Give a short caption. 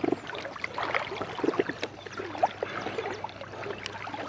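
Water splashing and dripping as a wet fishing net is pulled up out of the water by hand, with many small irregular splashes and drips.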